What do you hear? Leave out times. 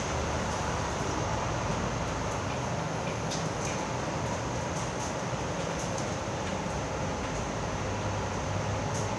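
Inside a moving city bus: steady engine drone with road and tyre noise as it drives along, the low hum shifting slightly in pitch now and then.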